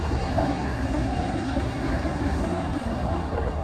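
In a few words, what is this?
high-rail truck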